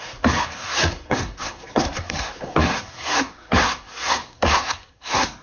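A hand-held cloth rubbing and wiping back and forth across vinyl mural wallpaper hung on a ceiling, in quick strokes of about two a second.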